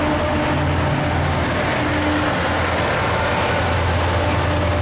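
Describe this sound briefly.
TransPennine Express train of Mark 5A coaches rolling past on the rails.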